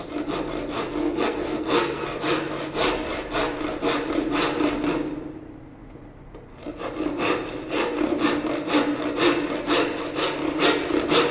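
Hand sawing with a 12-inch back saw, cutting a wedge slot down the end of a round wooden stool-leg tenon: quick back-and-forth strokes, stopping for about a second and a half near the middle, then resuming and ending shortly before the close.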